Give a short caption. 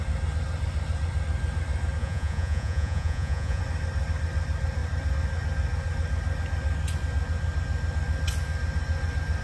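An Amtrak passenger train's diesel locomotives running at a steady idle.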